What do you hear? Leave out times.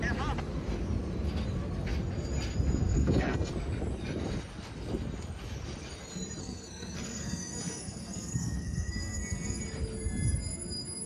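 Passenger coaches rolling slowly past on the rails, wheels rumbling and squealing against the track.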